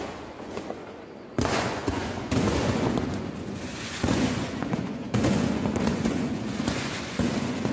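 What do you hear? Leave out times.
Fireworks and firecrackers going off one after another.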